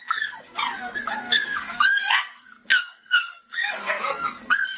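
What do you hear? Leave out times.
A litter of collie puppies yipping and whining together: many short, high-pitched calls overlapping without a break.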